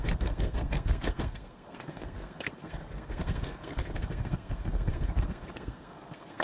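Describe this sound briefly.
A mallet hammering quickly and repeatedly on an aluminum sheet panel laid over a sandbag, stretching the metal.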